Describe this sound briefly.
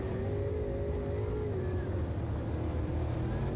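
A Super Late Model dirt-track race car's V8 engine at racing speed, heard from inside the cockpit.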